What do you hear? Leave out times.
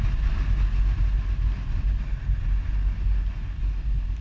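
Wind rushing over the microphone of a moving motorcycle, with the bike's engine running underneath.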